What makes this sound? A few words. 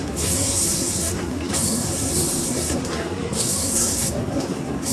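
spray can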